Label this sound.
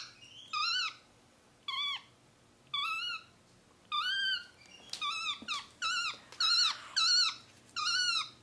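capuchin monkey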